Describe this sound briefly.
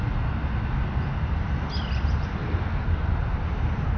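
Outdoor ambience: a steady low rumble.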